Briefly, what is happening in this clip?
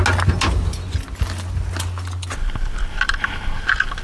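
Keys on a carabiner clip being handled, jingling and clinking.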